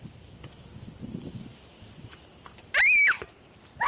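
A child's short, loud, high-pitched scream about three seconds in, startled by a kicked ball flying at his face, after a few seconds of low rumble from wind and handling on the microphone.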